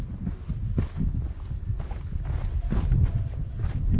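Footsteps of a hiker walking downhill on a mountain trail, irregular crunching steps over a steady low rumble.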